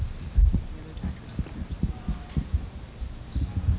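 Microphone handling noise: irregular low bumps and knocks, the loudest about half a second in.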